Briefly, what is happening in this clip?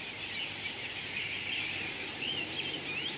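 Dry-bush ambience: many small bird chirps and calls over a steady high-pitched whine, with a few faint clicks.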